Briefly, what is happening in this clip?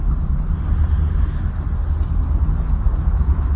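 Steady high-pitched chorus of insects over a low, even rumble.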